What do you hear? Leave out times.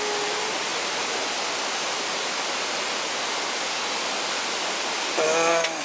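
Steady rushing of a mountain stream.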